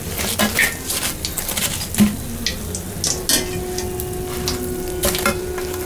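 Oil sizzling and crackling on freshly fried mirchi bajji (battered chilli fritters) just lifted from the frying oil, with scattered clicks and taps of a wire strainer and fingers against a steel plate. A steady hum starts about three seconds in.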